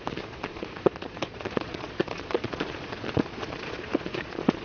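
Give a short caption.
Heavy rain falling on a tarp shelter: a steady hiss of rain with many sharp, irregular drop hits.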